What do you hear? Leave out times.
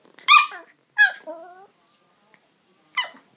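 Dogs play-fighting: a Staffordshire bull terrier puppy and an adult dog give three short high yips.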